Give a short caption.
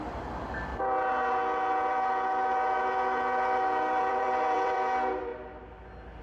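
Horn of an approaching Norfolk Southern diesel locomotive, several notes sounding together: a short blast.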